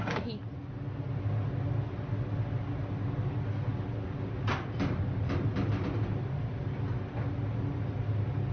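A machine running with a loud, steady low hum. A few short clunks and rustles come around four and a half to five and a half seconds in.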